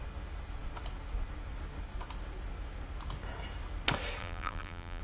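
Several faint, scattered clicks of a computer mouse or similar device while a drawing is made on screen; the loudest comes about four seconds in.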